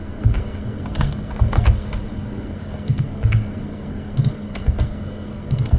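Computer keyboard being typed on in short, irregular spurts of a few keystrokes with pauses between, over a faint steady hum.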